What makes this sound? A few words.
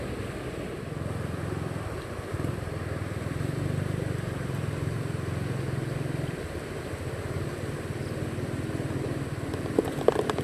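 traffic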